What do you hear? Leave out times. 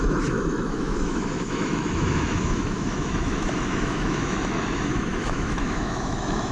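Camping stove burner running steadily with a constant rushing roar, and a few faint clicks.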